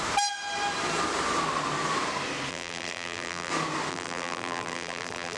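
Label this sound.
train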